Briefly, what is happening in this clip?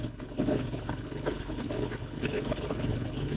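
Small motorboat's engine running steadily at low speed.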